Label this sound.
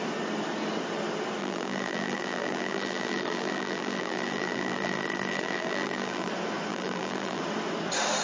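subway train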